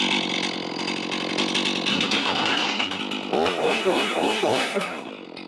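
Stihl MS 461 two-stroke chainsaw running at high revs out of the cut. About three and a half seconds in it is blipped four times in quick succession, the engine note rising and falling each time, then drops back to a lower steady speed near the end.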